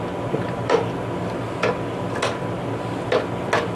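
A metal spoon stirring chicken pieces in marinade in a metal pot, clinking against the pot about every half second to a second, with a louder, ringing clank near the end.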